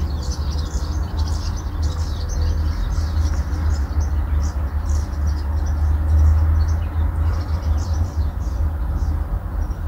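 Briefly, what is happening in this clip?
Small birds chirping in quick high notes throughout, over a steady low rumble.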